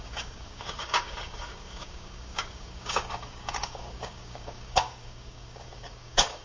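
Irregular sharp clicks and light rustling from small objects being handled, about seven clicks spread over several seconds, the loudest near the end.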